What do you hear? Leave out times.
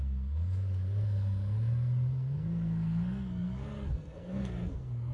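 Competition 4x4's engine revving hard under load as it climbs a steep muddy hill.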